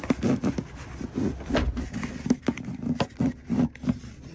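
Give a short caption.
Handling noise from a phone that is still recording while it is carried and covered.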